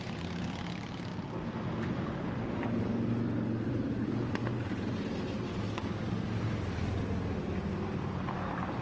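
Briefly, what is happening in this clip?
Motorcycle engines running as bikes pass one after another along a street, the sound swelling several times as each goes by, with car traffic mixed in.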